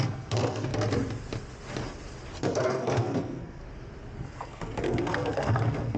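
Busy kitchen clatter: many quick knocks and clinks, as of dishware and trays being handled, over a steady low hum.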